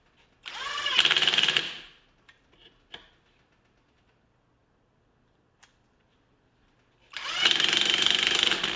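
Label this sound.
impact driver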